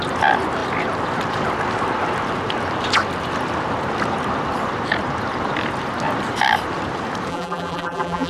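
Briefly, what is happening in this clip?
Mute swans giving short, nasal calls, about half a dozen spread through.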